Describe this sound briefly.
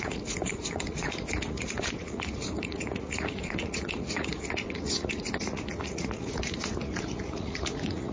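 A domestic cat licking paste from a CIAO lickable-treat tube.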